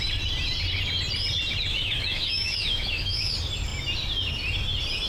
Via S. Francesco, Serra De Conti AN, Italia - bird soundscape
in the small street at the beginning of the stairs where there are no house and you can properly hear the sound from the wood.
(xy: Sony PCM-D100)
Serra De Conti AN, Italy, 26 May 2018